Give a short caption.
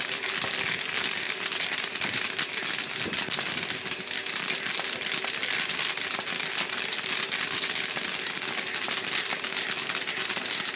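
Popcorn kernels popping in a dense, steady crackle in an open steel kettle-corn kettle.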